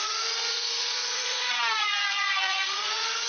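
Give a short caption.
Wood being sawn by hand.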